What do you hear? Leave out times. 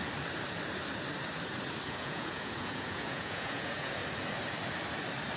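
Waterfall: water pouring over rocks in a steady rush.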